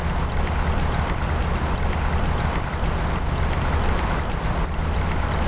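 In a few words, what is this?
stream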